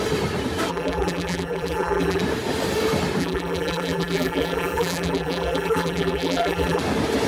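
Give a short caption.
Coal cars of a long freight train rolling past close by: a steady rumble and clickety-clack of steel wheels over the rail joints, with a steady wheel squeal underneath.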